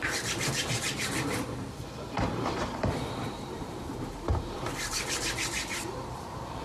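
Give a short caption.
Hands rolling dough between the palms to make spinner dumplings.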